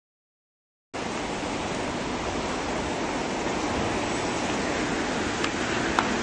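Tsunami seawater rushing and churning through a fishing harbour, a steady loud wash of noise that starts suddenly about a second in.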